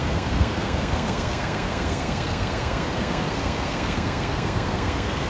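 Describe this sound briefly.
Open-air ambience: a steady background rush with a few faint, short, high bird chirps scattered through it.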